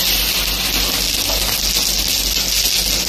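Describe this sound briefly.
Beaten eggs frying in a nonstick pan on a gas burner.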